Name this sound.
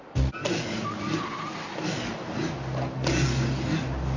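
car engine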